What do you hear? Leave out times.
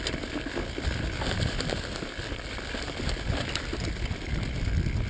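Mountain bike descending a rough dirt singletrack: steady tyre noise on dirt with continual rattling and knocking of the bike over bumps.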